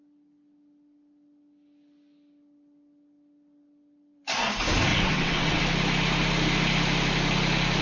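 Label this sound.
tractor engine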